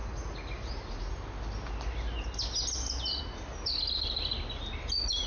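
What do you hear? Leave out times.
Songbirds singing.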